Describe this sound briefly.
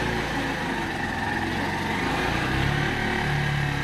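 Kawasaki Barako 175's single-cylinder four-stroke engine running steadily at idle, just started.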